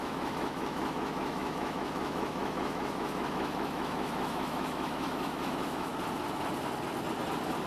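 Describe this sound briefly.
Large multi-cylinder stationary diesel engine running steadily at a loud, even pace.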